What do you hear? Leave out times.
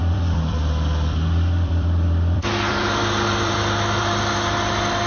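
A vehicle engine running steadily with a strong low hum.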